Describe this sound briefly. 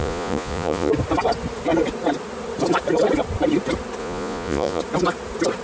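Many honeybees buzzing steadily around an opened hive, a disturbed colony that is feisty and not happy. Irregular knocks and scrapes of wooden hive boxes and frames being handled with a hive tool are scattered through it.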